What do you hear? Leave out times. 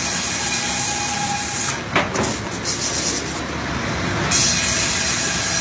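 Industrial machinery running steadily.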